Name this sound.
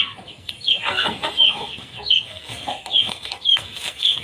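chicken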